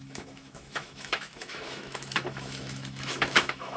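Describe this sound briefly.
Large paper plan sheets rustling and crinkling as they are handled and turned.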